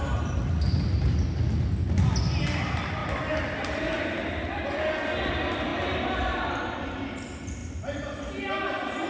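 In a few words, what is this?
referee whistle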